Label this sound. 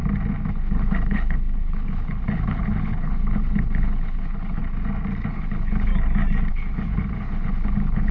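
boat engine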